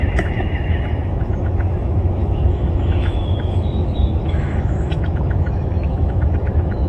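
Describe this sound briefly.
Pileated woodpecker striking a rotting log: scattered, irregular sharp knocks as it excavates the wood. Other birds sing short repeated phrases over a low background rumble.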